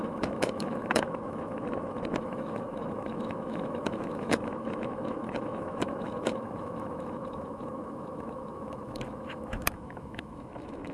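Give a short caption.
Muffled rumble of a bicycle riding along a wet road, heard through an action camera's sealed waterproof housing, which lets little sound through.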